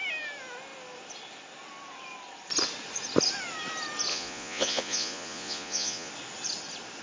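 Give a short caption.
A domestic cat meows a few times with short falling calls.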